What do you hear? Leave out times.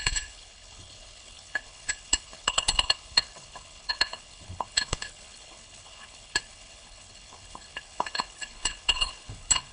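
Chopped onion and tomato with ground spices sizzling in oil in a steel wok (kadhai) while a steel ladle stirs and scrapes through them.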